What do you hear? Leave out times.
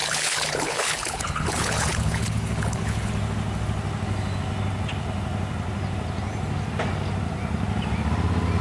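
A vehicle engine running low and steady through flood water, with two spells of rushing noise.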